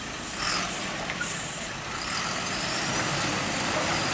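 UD Quester tanker truck's diesel engine running under load as it tries to climb a slippery mud incline, its wheels slipping. A couple of brief hissing bursts come about a second in.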